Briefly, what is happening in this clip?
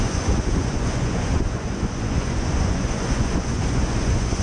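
Steady roar of whitewater rapids heard from a kayak running them, with heavy rumble of water and wind on the camera's microphone.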